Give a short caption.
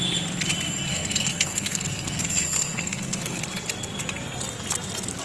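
Eggs frying in a shallow pool of hot oil in a pan, sizzling with many scattered crackles and spatters.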